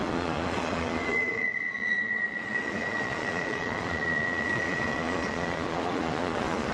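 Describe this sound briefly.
Freight train of autorack cars rolling past, the wheels squealing as the cars take a curve.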